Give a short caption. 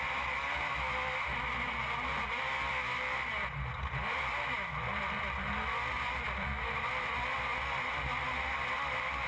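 Off-road race vehicle's engine running hard, heard from inside the cockpit. The pitch drops and climbs again several times as the driver lifts off and gets back on the throttle, over constant road and wind noise.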